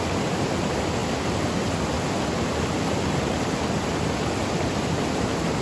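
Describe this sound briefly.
River water pouring over a low rocky cascade: a steady, unchanging rush of falling water.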